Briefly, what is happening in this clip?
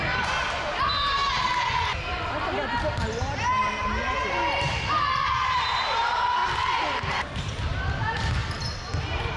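Volleyball rally in a large gym: overlapping voices of players and spectators calling out, echoing in the hall, with the sharp smacks of the ball being hit.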